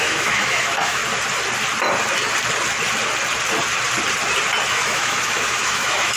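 Vegetables and pineapple-syrup sauce heating in a frying pan: a steady low sizzle with a few sharp pops, the loudest about one and a half seconds in.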